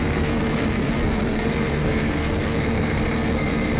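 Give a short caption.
Syma X5C-1 quadcopter in flight, heard close up through its onboard camera's microphone: the steady whine of its four small brushed motors and propellers over dense rushing noise.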